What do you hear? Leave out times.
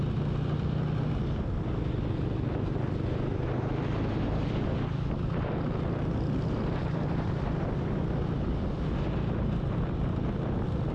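Motorcycle engine running steadily while riding, with wind and road noise on the microphone.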